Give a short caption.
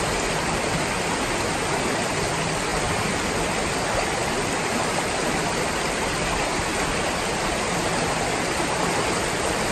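Small rocky mountain creek rushing and splashing over stones and a little cascade: a steady water noise.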